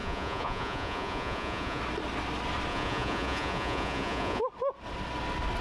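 Toyota Tundra pickup's engine running steadily at low speed as the truck creeps up a steep driveway apron on large new tyres. Two brief high chirps sound near the end.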